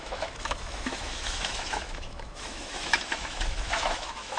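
Plastic bags and rubbish crinkling and rustling as they are rummaged through by hand, with scattered small clicks and crackles.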